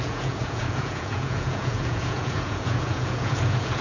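Water running and splashing steadily where someone's water is spilling over, with a low steady hum underneath.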